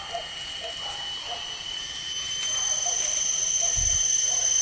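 Forest ambience: a steady high-pitched drone at several pitches, with faint short chirps and a soft low thump about three and a half seconds in.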